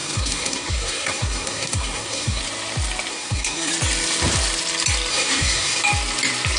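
Sliced onions and whole spices sizzling in hot mustard oil on a high flame, stirred with a steel ladle that scrapes and clinks against the pot, most between about three and a half and five and a half seconds in. Under it runs a steady low beat about twice a second.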